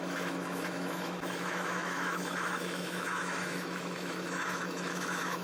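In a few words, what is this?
hair washing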